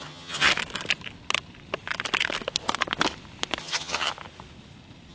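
Freeze-dried scrambled egg meal pouch crinkling and crackling in irregular bursts as it is handled.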